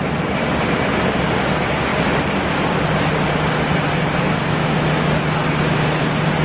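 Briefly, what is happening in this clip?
Rice mill machinery running: a steady low hum under a loud, even rush of rice grains pouring from chutes and running over the grading sieves.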